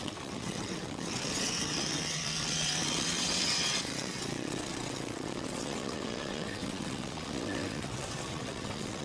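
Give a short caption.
Small 110cc single-cylinder four-stroke off-road engines, a kids' ATV and a pit bike, running while being ridden. Their pitch rises and falls repeatedly with the throttle.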